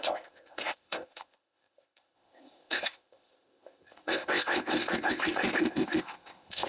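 A few separate metal clicks and knocks from tools on the engine. From about three and a half seconds in comes a two-second run of rapid clicking from a ratchet wrench being worked on a bolt. The sound cuts in and out abruptly, as from a faulty microphone.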